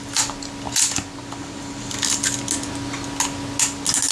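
Small, sharp mechanical clicks from the Kodak Retina IIC's newly refitted shutter and lens assembly as it is handled and worked: two crisp clicks in the first second, then a run of lighter ticks that bunch together near the end.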